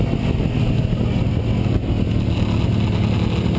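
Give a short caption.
Sport motorcycle engine running hard at track speed, its pitch rising and falling with throttle and gear changes, under loud wind rush on the camera microphone.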